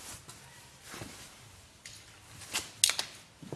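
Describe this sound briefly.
Handling noise.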